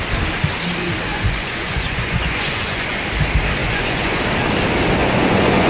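A large roost of common starlings massed in a reed bed, making a dense, continuous chatter. A rushing roar of wings swells steadily over the last few seconds as the flock begins to lift off.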